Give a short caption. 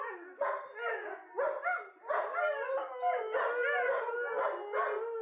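Several borzoi howling together in chorus, many overlapping voices gliding up and down in pitch.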